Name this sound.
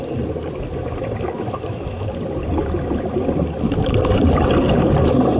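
scuba bubbles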